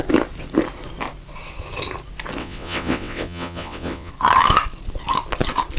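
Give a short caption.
Chunks of eating chalk coated in a creamy sauce bitten and chewed close to a microphone.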